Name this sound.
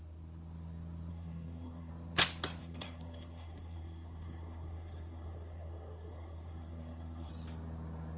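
slingshot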